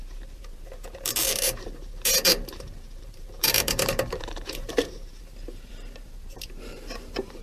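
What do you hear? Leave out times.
Handling noise of a washer's wiring harness and plastic connectors: wires rubbing and scraping.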